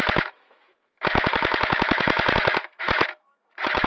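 Airsoft rifle firing rapid full-auto bursts, heard from a camera mounted on the gun. A burst stops about half a second in, a longer burst of about a second and a half follows, then two short bursts near the end.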